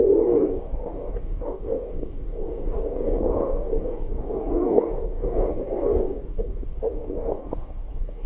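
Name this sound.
underwater noise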